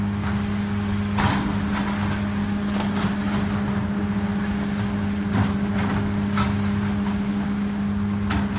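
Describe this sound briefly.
CAT tracked excavator's diesel engine running with a steady drone under load while its demolition grapple tears into a brick building.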